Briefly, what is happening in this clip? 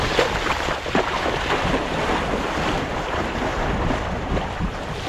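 Small waves lapping and washing on a sandy river beach.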